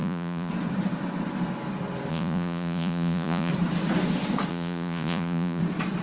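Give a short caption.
A boat's engine drones steadily inside a wheelhouse in heavy seas.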